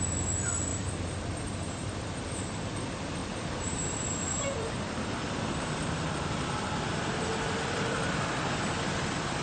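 Parade vehicles going by at low speed: a pickup truck's engine passes close, then a diesel fire engine's engine comes in slowly, over steady road noise.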